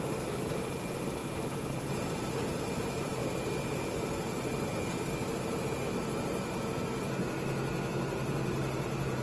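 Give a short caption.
A steady machine hum at an even level.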